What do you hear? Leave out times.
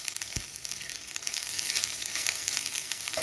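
Green chilies and ginger-garlic paste frying in shallow oil in a ceramic-coated pan, a steady crackling sizzle. A plastic spatula scrapes and stirs across the pan at intervals.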